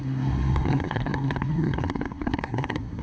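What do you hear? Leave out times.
Motorcycle-and-sidecar rig on the move, heard from inside the enclosed sidecar: steady engine and road noise with many sharp rattles and knocks from the sidecar body.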